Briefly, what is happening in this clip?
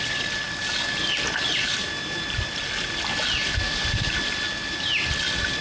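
Small birds chirping in short falling calls, with a steady thin high tone behind them, over the soft sound of a wooden spoon stirring semolina pellets into hot milk and water in an aluminium pot, with a few low bumps.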